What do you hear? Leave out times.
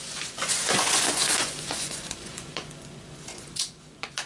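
Packing tape being ripped off a cardboard shipping box in irregular long tearing pulls, with cardboard flaps scraping and crumpled newspaper packing rustling between them.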